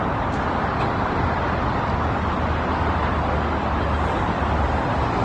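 Steady wash of distant road traffic, an even rushing noise of tyres and engines with a low hum beneath it.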